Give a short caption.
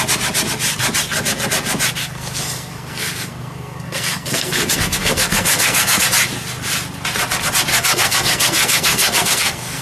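A nearly dry paintbrush scrubbing over a painted surface in quick, short, scratchy strokes.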